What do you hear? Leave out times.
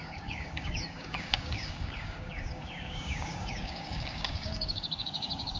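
Birds calling: a series of short down-slurred chirps.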